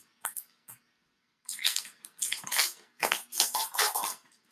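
Crinkling of a trading-card pack wrapper and rustling of cards being slid out of it by hand. There are a few faint clicks at first, then a run of short, dense rustles from about one and a half seconds in.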